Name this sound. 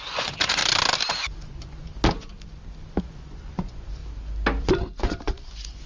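tools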